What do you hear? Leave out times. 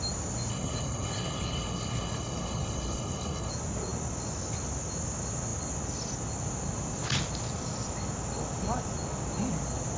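Insects chirring steadily and high in the background.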